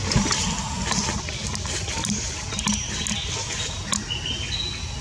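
Forest ambience: a steady low background noise with scattered sharp clicks, about eight in all, and a few short high chirps near the end.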